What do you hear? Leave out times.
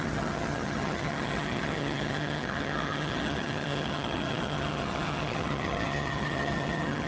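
Yurikamome rubber-tyred automated guideway train pulling into the station: a steady running noise that swells as it arrives.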